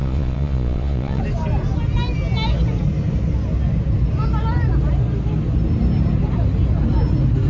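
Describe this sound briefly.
City street ambience: a steady low rumble of road traffic, with snatches of passers-by talking.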